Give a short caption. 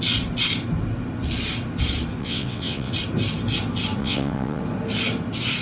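Straight razor shaving lathered stubble on the neck: faint, crisp scraping strokes in quick runs, with short pauses between the runs.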